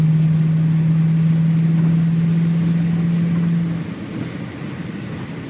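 Cabin noise of a BMW E39 540i cruising at about 90 mph: a steady low hum comes in suddenly over the road and tyre noise and cuts off about three and a half seconds in.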